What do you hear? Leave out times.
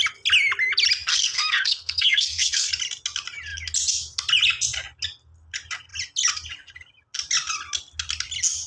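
Budgerigars chattering and warbling: a fast, dense run of squawks, chirps and twittering that stops briefly a few times.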